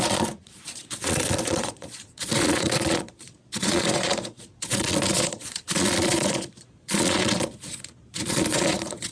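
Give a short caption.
Brittle coloured flakes crunching and crackling as a steel pestle presses down into them in a glass bowl.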